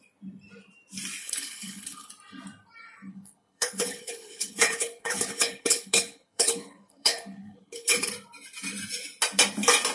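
Steel ladle scraping and clinking against a stainless steel pot of rava payasam. It starts with softer scraping. From about four seconds in come many sharp, ringing clinks as fried cashews and raisins are tipped in from a small steel bowl and stirred through.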